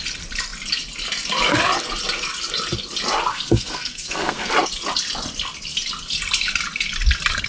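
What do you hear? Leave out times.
Water dripping and trickling inside a corrugated metal culvert pipe, with scattered sharp drips.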